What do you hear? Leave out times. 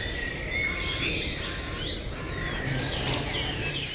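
Forest ambience with many birds singing and chirping, changing abruptly a few times.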